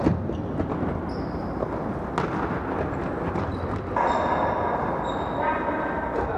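Echoing gym sound of an indoor soccer game: a sharp ball strike right at the start and another about two seconds in, ringing in the hall. From about three and a half seconds in, a steady held tone lasts about two seconds.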